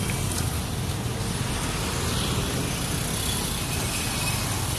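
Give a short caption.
Motorcycle and car engines running in slow, crowded traffic, a steady low rumble.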